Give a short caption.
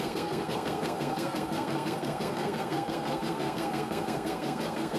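CNY E900 computerized embroidery machine stitching a design at full speed: a steady, rapid needle chatter with no breaks. It is running normally on its test run.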